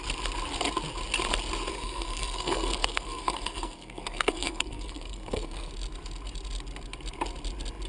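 Ride noise from a handlebar-mounted camera on a bicycle over a rough gravel path: irregular rattling and clicking from the bumps over a steady low rumble.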